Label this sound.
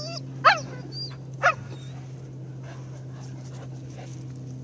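dog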